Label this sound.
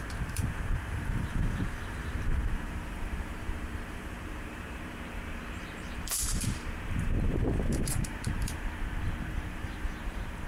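air rifle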